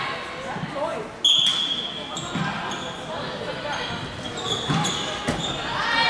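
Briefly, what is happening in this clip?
Live floorball play in a large sports hall: sharp clacks of sticks hitting the plastic ball, shoes squeaking on the court floor, and players calling out.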